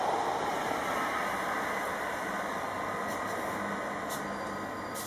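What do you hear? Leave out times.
Double-deck electric commuter train rolling past at speed, a loud steady rush of wheels on rail.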